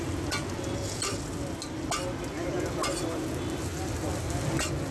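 Tikkis (chana dal and mutton mince patties) sizzling on a large round tawa griddle, with the sharp clink of a metal spatula striking the griddle about seven times at irregular intervals.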